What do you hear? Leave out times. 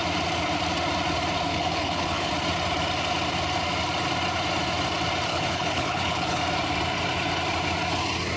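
Homemade boat outboard built from a 6 hp four-stroke engine driving through a three-wheeler motorcycle gearbox, running steadily under way at an even speed.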